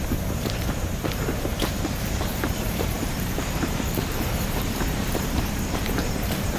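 Footsteps on a paved path at a steady walking pace, faint and even.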